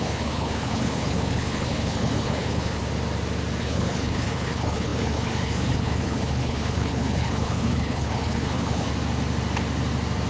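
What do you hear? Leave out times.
Air-cooled water chiller running, its compressor and condenser fan giving a steady low hum with a layer of even fan hiss. The compressor is working to pull the water temperature down.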